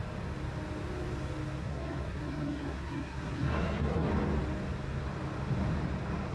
Midnight construction noise, Istanbul
construction noise out my window at midnight